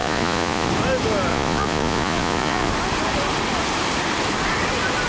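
Sea surf breaking and washing up the sand at the water's edge: a loud, steady rush of water.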